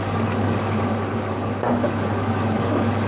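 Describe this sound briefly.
Noodles and vegetables sizzling in a stainless-steel wok as they are stir-fried with a spoon.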